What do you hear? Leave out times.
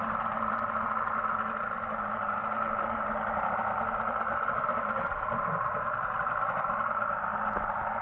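Steady underwater noise heard through a waterproof camera housing: a constant, muffled hum with a low steady tone under it and no breaks.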